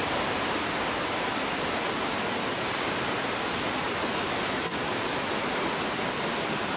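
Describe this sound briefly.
The Hammersbach mountain torrent rushing and cascading over waterfalls in a narrow rock gorge, a steady loud roar of water.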